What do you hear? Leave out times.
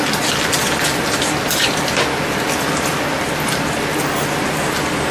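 A dog licking and chewing food scraps from a glass plate.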